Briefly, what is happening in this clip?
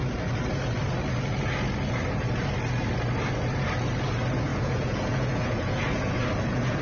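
Diesel engine of a Sonalika tractor running under load as it drives a Panesar TMC 800 tractor-mounted mini combine harvester cutting and threshing wheat: a loud, steady drone.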